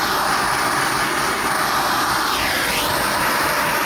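Handheld gas torch burning with a steady hiss, its flame played over wet epoxy resin to heat it so the resin moves.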